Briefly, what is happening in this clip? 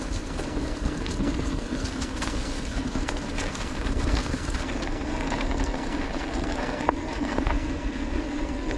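Scott Genius mountain bike rolling fast over a dirt trail: the tyres give a steady hum and the bike rattles and knocks over the bumps.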